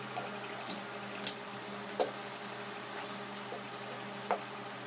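Handling and fitting together the plastic and metal parts of a handheld camera gimbal: a few sparse clicks and knocks, the loudest about one and a half seconds in, over a steady low hum.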